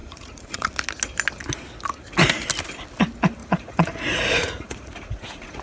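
A dog biting and crunching on an icicle: a run of sharp cracks and crunches of breaking ice starting about half a second in and growing louder, then a short rough rustle near the end.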